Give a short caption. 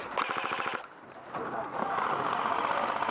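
Airsoft guns firing rapid automatic bursts of evenly spaced clicking shots.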